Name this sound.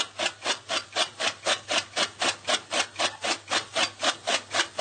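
rubbing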